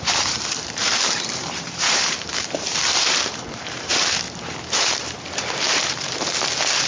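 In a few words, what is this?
footsteps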